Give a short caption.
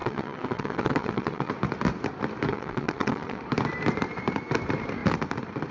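Fireworks display: a dense, unbroken barrage of bangs and crackles from aerial fireworks.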